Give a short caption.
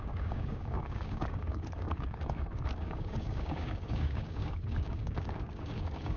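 Fatbike riding over a rocky gravel track: tyres crunching on stones and the bike rattling in many sharp clicks, under a heavy low rumble of wind and vibration on the handlebar-mounted GoPro microphone.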